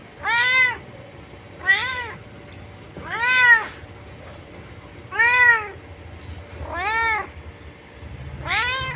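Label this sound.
cat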